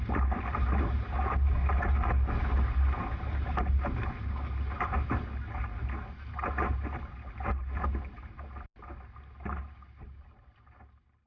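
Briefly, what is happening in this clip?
Wind rumbling on the microphone of a sailing dinghy under way, with water rushing and splashing against the hull in repeated sudden surges.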